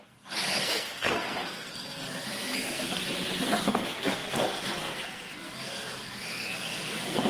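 R/C monster trucks racing on a concrete floor, their electric motors and gears whining. The sound starts suddenly about half a second in, with scattered knocks as the trucks hit the ramps and land.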